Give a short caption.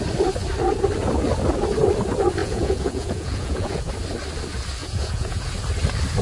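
Wind noise on the microphone from skiing downhill, with skis sliding and scraping over groomed, packed snow.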